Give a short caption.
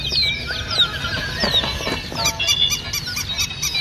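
A flock of poultry calling: many short, high chirps and clucks overlapping continuously.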